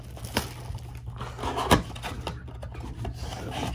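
Plastic shrink wrap rustling as it is peeled off a cardboard trading-card blaster box, then the box's flap being opened, with cardboard rubbing and a few sharp snaps; the loudest snap comes about two seconds in.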